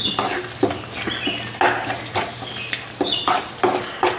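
Spatula stirring thick onion-tomato masala with curd in a nonstick kadai: irregular scrapes and knocks against the pan, about two a second.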